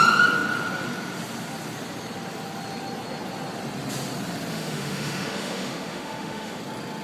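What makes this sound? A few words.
fire engine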